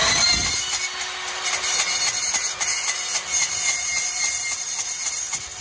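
Ridgid 18V cordless compact bandsaw running and cutting through a metal bed-frame rail: a steady, even sawing hiss over a constant tone from the saw.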